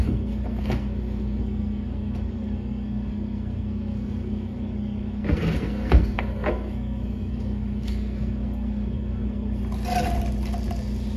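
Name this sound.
cooking pot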